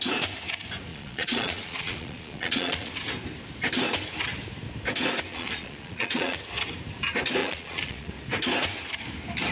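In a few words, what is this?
pile hammer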